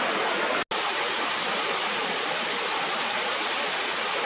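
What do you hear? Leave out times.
Small waterfall pouring over a rubber weir.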